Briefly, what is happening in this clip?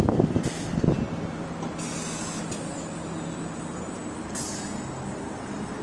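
Single-deck bus engine pulling away from a stop.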